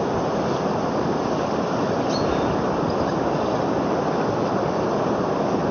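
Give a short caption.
Steady outdoor background noise, an even wind-like hiss, with a few faint, short, high chirps scattered through it.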